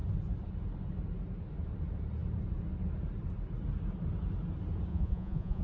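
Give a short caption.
Steady low rumble of a car driving at highway speed, heard from inside the cabin: tyre and road noise with the engine underneath.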